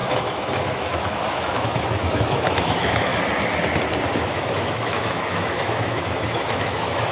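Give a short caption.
Hornby King class OO gauge model locomotive running on DC along model railway track: the steady running noise of its motor and wheels on the rails, swelling a little and easing off as it goes.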